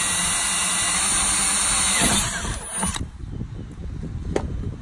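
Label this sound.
cordless drill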